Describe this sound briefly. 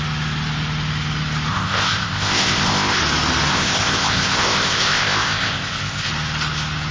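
40 hp mobile wood chipper running steadily.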